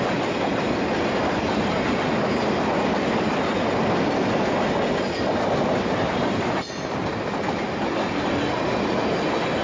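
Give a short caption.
Freight cars rolling past close by: steel wheels on the rails making a steady clatter and rumble, with faint, brief high wheel squeals now and then.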